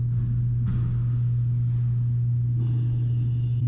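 A loud, steady low hum that does not change, with faint higher tones near the end.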